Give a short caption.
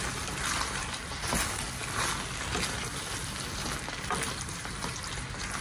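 Short pasta and thick meat ragù being stirred together in a pan with a spoon: wet squelching and slopping.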